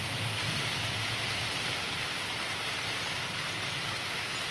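Model train running past on the layout's track: a low rolling rumble of wheels on rail that weakens about halfway through as the last wagons go by, over a steady hiss.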